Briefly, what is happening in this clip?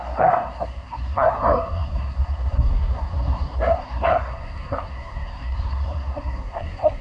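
Puppy yipping and barking in short high calls, several in quick succession.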